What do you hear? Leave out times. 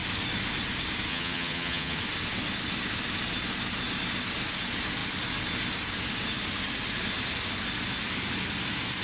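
Dried-shrimp optical sorting line running: a steady hiss of conveyor belts, blower fans and dried shrimp pouring from belt to belt, with a faint, steady high-pitched whine.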